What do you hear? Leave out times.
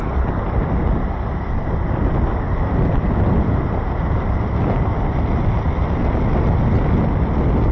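Loud, steady rumbling wind on the microphone mixed with the noise of moving road traffic.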